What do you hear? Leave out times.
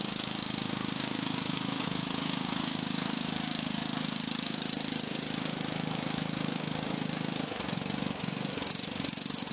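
A 1979 Toro lawn mower's engine running steadily just after starting.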